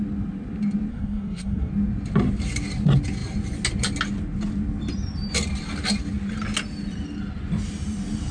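The metal dipstick of a Nanni HE 4.150 marine diesel is pushed into its tube and drawn out again to check the oil level after an oil change. It makes scattered clicks and knocks, the loudest about three seconds in, over a steady low hum.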